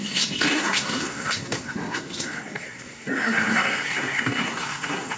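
Water running from a sailboat's galley faucet into a stainless steel sink, fed by the boat's pressure water system, with a few sharp knocks in the first couple of seconds. The rush of water gets louder about three seconds in.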